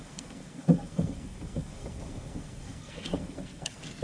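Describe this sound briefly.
Water lapping against a Hobie Outback fishing kayak's plastic hull, under a steady low rumble, with many scattered sharp knocks and clicks from gear and rod handling on the hull.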